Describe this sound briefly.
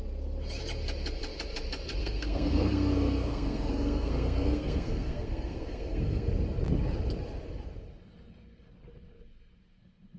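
Motorcycle riding off with its engine running loudly on a helmet camera.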